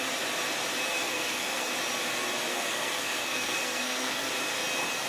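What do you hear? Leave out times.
Steady whirring hiss of a handheld rotary polisher buffing car paint, over workshop air noise, holding an even pitch throughout.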